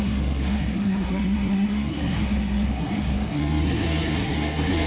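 Ferrari sports car's engine running steadily at idle, a deep hum with a slight rise in pitch about halfway through.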